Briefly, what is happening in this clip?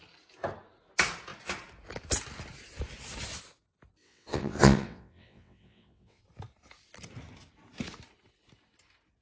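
Sharp plastic clicks and knocks from the power window and mirror switch assembly and door trim being handled.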